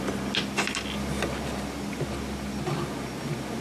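Light clicks and ticks of handling at a rotary fly-tying vise, a few in the first second and a half, over a faint steady hum.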